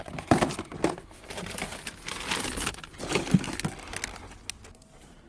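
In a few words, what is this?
car engine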